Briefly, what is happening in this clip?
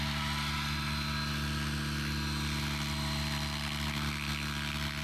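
Align T-Rex 700E electric RC helicopter hovering. Its rotors and motor give a steady hum with a high whine, growing gradually louder as it comes nearer.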